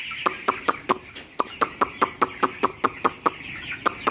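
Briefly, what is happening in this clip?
A flock of young broiler chickens peeping and chattering steadily.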